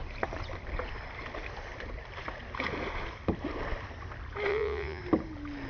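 A plastic Corcl basket boat being pushed off and paddled with a double-bladed paddle: a handful of sharp knocks of paddle and hull with water splashing. Near the end, a drawn-out tone falls in pitch.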